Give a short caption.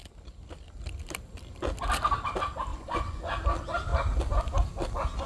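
Crisp fried spinach chips crunching and crackling in sharp, separate snaps as they are chewed and broken apart by hand.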